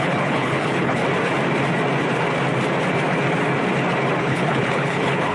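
Rotary well-drilling rig machinery running, a loud steady noise.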